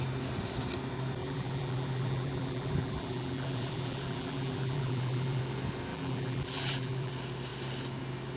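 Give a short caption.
Steady hum of running refrigeration machinery, with a few short metallic clinks and knocks from parts being handled at an open filter-drier housing.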